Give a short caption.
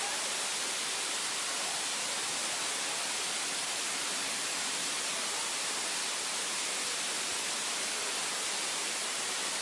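Steady, even rushing hiss of outdoor city-street ambience, with faint distant voices now and then.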